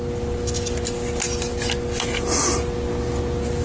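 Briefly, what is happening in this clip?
Scattered light metallic clicks and taps as small carburetor parts and tools are handled on a workbench.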